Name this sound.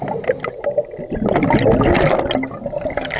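waves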